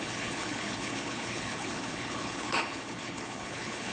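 Yellow noodles frying in a hot pan, with a steady sizzle as soya sauce is poured over them and they are tossed with a spatula. A single sharp knock about two and a half seconds in.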